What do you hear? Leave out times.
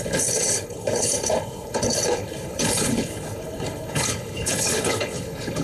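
Wire whisk clinking against a glass bowl as egg mixture is stirred and scraped out into a frying pan.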